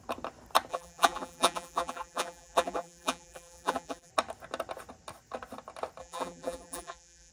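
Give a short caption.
Small screwdriver turning screws out of a hard plastic display base, making quick, irregular clicks and small knocks.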